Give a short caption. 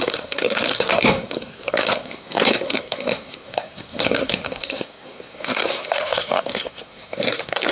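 Siberian husky puppy biting and tugging at a plastic bag: irregular crinkling, crunching and ripping of the plastic, with chewing.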